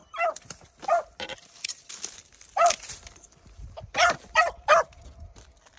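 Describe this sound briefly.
A young beagle giving tongue alone on a rabbit's track, a sign she is on the scent.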